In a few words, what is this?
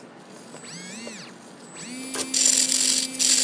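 servo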